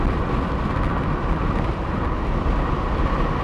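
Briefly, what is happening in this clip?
Steady road noise of a car driving at highway speed: tyres on concrete freeway pavement with engine and wind noise, a continuous even rumble.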